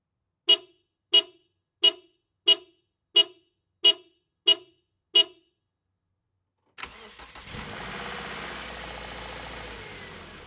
Soundscapes > Other
This is a stereo recording of the engine of a 2013 Subaru 2.5L outback during a drive. MixPre 3ll and two Audio Technica ES943/C microphones were used to record the audio.